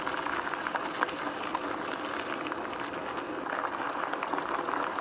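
E-bike tyres rolling over a gravel track: a steady crunching noise full of small crackles from the stones.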